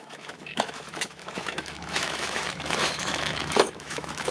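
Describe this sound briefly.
Irregular knocks, clinks and rustling as metal parts and packaging of a chainsaw attachment are handled, with a faint steady low hum underneath.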